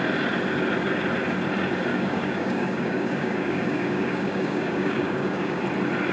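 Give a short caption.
Harbour tug's diesel engines running steadily as it passes close by: an even, low drone with a faint steady hum.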